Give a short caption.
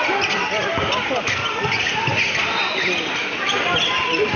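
Basketball being dribbled on a hardwood gym court during live play. Background chatter from players and spectators runs throughout.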